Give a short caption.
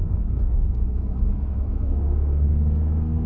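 A car driving, heard from inside the cabin: a steady low rumble of engine and tyre noise.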